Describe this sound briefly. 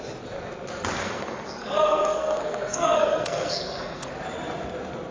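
Table tennis ball clicking off the bats and the table during a rally, a series of short sharp knocks, against a background of voices in a large hall.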